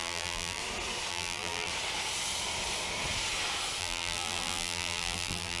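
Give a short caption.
High-pressure washer jet spraying water against a sailboat's hull to wash off grime, a steady hiss.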